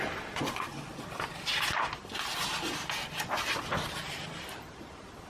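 Pages of an old paper magazine being turned by hand: soft rustles and handling clicks, with one sharper rustle about two seconds in, dying away over the last second or so.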